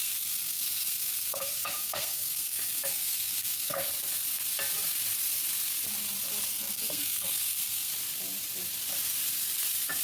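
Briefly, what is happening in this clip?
Steak pieces, mushrooms and bell peppers sizzling steadily in a hot grill pan as a wooden spatula stirs them, with scattered knocks and scrapes of the spatula against the pan.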